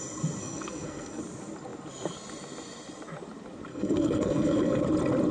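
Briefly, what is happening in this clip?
Scuba diver breathing underwater through a regulator.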